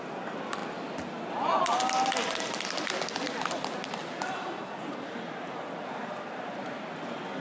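A short burst of scattered hand clapping, about one and a half seconds in and lasting some two and a half seconds, with a brief call at its start. It comes over the steady murmur of a large sports hall and marks the end of a point.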